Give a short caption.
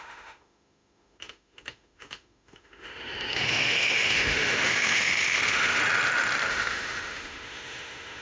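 Marbles rolling down a toy marble run's plastic spiral tracks, a steady rolling rattle that swells and fades in two long runs.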